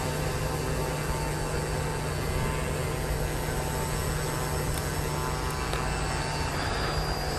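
Twin electric motors and propellers of a large RC plane running at low throttle while it taxis, a steady hum.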